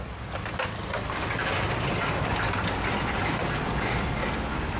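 Motor vehicle engine running close by, a steady rumble with a noisy hiss, after a few sharp clicks and knocks in the first second.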